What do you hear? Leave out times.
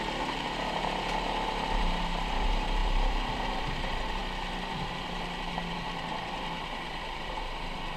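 Homemade mini lathe's electric motor running while sandpaper is pressed against the spinning wooden blank, giving a steady scratchy hiss over the motor hum.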